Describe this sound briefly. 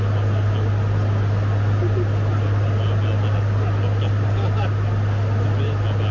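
Fokker 50 turboprop in cruise, heard on the flight deck: its PW100-series engines and six-blade propellers make one steady, loud low drone over a constant rush of air.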